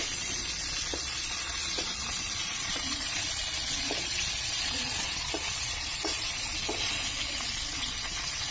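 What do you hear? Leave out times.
Pieces of lata fish (spotted snakehead) frying in hot oil in a kadai, a steady high sizzle that slowly eases.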